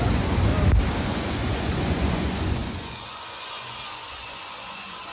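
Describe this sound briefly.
Steady rushing noise of running river water.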